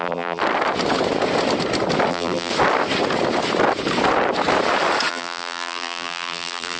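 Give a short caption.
Sled runners scraping and hissing steadily over packed snow and ice during a downhill run, with wind rushing over the microphone.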